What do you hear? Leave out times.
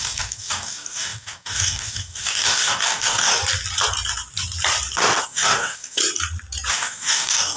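Black plastic parcel wrapping being slit with a knife and torn open: a run of irregular crinkling and ripping.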